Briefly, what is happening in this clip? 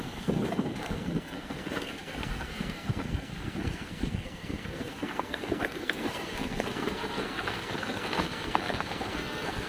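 Wind rushing and buffeting over the microphone, with a vehicle engine running steadily beneath it.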